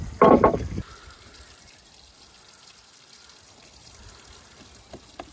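Wet minced meat squelching under a hand as it is pressed and patted onto a cloth. A short, loud double squelch comes about half a second in, then a few faint soft pats near the end.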